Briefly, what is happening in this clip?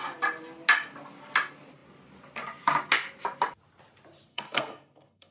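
Hardwood boards dropped and laid on a concrete floor.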